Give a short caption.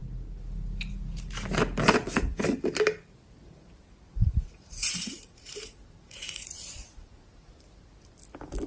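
Plastic slime containers being handled and opened.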